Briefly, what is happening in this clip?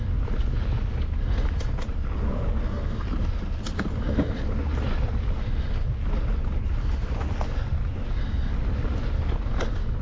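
Wind buffeting the microphone in a steady low rumble while a mountain bike is ridden, with scattered clicks and rattles from the bike over rough trail.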